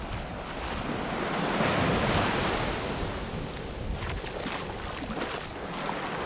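Small surf breaking on a sandy beach, a wave swelling about one and a half seconds in and its wash running up over the sand, with wind buffeting the microphone.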